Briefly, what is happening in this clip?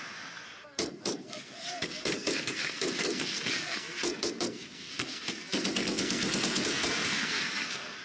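Automatic small-arms and machine-gun fire from a firing line in rapid bursts.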